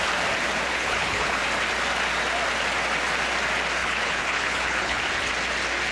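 Tennis crowd applauding a won point, a steady, even clapping.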